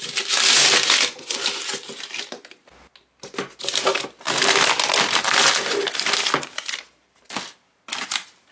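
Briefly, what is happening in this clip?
Plastic poly mailer bag crinkling as a cardboard box is slid out of it. The rustling comes in bursts.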